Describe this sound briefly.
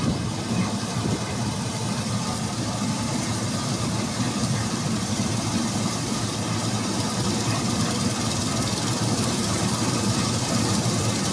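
Claas combine harvester running as it cuts standing grain: a steady engine and machinery drone that grows steadily louder as the combine approaches.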